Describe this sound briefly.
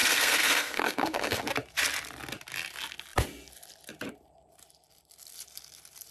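Rubber balloon being squeezed and cut open.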